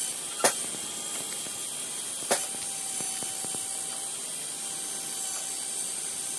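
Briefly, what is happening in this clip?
Small electric motor and gear train in a 1/16 scale model steam road tractor running steadily, with a fast fine ticking and a high whine.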